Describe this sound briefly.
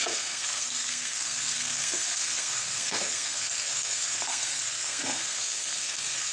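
Sliced onions sizzling in hot oil in an aluminium pot, the hiss slowly getting quieter. They are being stirred.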